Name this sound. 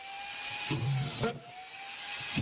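screw gun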